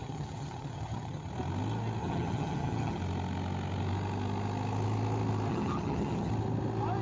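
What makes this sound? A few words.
tractor engine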